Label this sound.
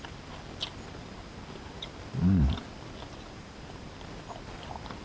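chewing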